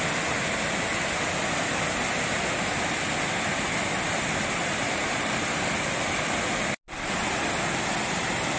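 Steady rush of a waterfall pouring over rock ledges into a pool, broken off for an instant about six and a half seconds in.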